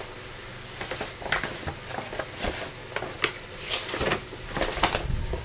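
Speaker packaging being handled during unboxing: a quick string of short scrapes, clicks and rustles, with a few low thumps near the end.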